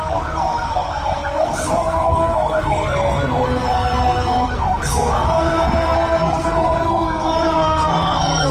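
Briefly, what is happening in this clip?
Several vehicle sirens sounding at once, overlapping slow rising-and-falling wails.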